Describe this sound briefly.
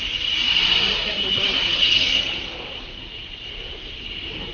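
BMX tyres rolling on a concrete bowl.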